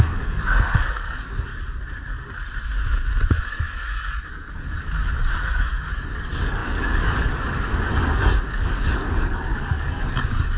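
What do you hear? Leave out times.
Wind buffeting the microphone of a camera moving fast downhill, a rough, gusting rumble, over a continuous hiss and scrape of edges sliding on groomed, packed snow.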